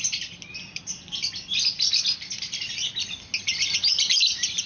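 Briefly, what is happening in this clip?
Caged lovebird chattering in fast, high-pitched trills.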